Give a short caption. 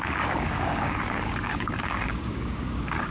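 Floodwater draining into a storm drain, swirling and gurgling.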